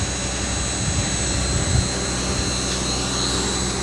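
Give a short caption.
Steady drone of running machinery, electric motors and pumps, with a constant high-pitched whine over a low hum.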